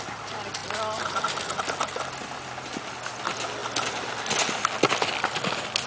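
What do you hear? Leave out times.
Horse's hooves striking a dry dirt arena: an uneven run of hoofbeats as the horse is ridden at a lope and through a spin.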